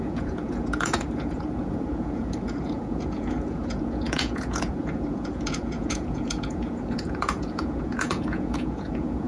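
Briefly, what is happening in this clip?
Cat chewing dry kibble.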